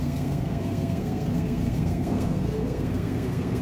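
Steady low rumble of supermarket background noise, with a single sharp click near the end.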